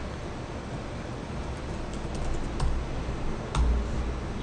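Typing on a computer keyboard: a quick scatter of key clicks in the middle, then one louder keystroke a little before the end.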